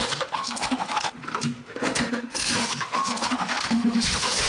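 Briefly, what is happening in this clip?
Twin-shaft shredder with hook-shaped steel blades tearing through toy cars and their packaging. Dense, irregular cracking and snapping as the pieces are crushed.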